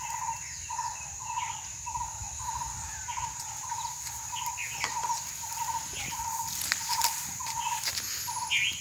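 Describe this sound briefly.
Outdoor insect and bird ambience.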